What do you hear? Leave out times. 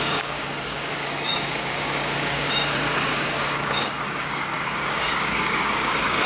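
Parked fire engines with their engines running steadily, a constant low hum under a broad noise.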